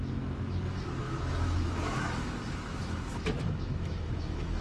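Low rumble of a motor vehicle engine nearby, swelling about two seconds in and easing off, with a sharp click a little after three seconds.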